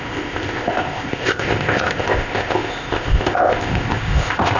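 Cardboard box and paper being handled: scattered light taps, clicks and rustles as the box is opened and a paper manual is slid out, with one sharper knock about three and a half seconds in.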